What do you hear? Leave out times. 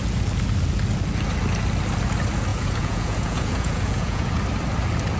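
Steady rain falling, with a constant low rumble underneath and a few faint ticks.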